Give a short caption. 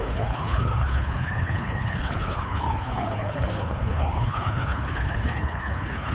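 A wailing siren.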